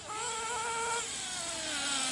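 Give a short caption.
Kyosho Inferno NEO ST 3.0 RC stadium truck's small two-stroke nitro engine running at high revs. It holds a high pitch.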